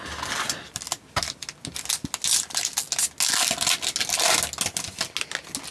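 A 2022-23 Upper Deck Extended Series hockey card pack is pulled from its hobby box and torn open, the wrapper crinkling and ripping with many small clicks. The loudest rips come a little past the middle.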